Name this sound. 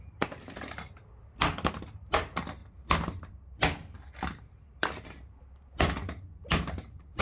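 jigsaw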